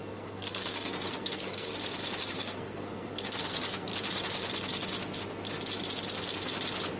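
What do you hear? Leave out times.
Line printer of a 1960s UNIVAC computer rattling off its printout while the Fortran program is being compiled.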